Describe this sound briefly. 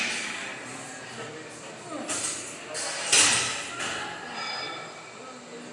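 A man's forceful, hissing exhales and strained breathing through gritted teeth, repeated irregularly across a heavy set of presses on a plate-loaded incline chest press machine. Occasional metallic clinks and thuds come from the machine and its iron weight plates.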